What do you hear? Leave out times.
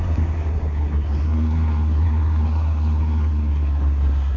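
ATV engine running steadily on a trail ride, a low drone.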